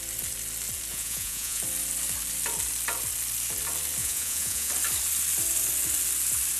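Halved chorizo sausages sizzling steadily on a hot griddle plate, spitting in the fat they render out, with a few faint clicks. Low steady tones with a regular low beat run underneath.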